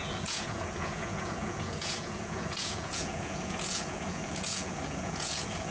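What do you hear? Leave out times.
Onions being sliced against an upright iron floor blade (a Nepali chulesi).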